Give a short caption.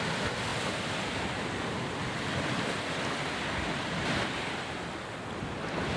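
Ocean surf washing up onto a sandy beach.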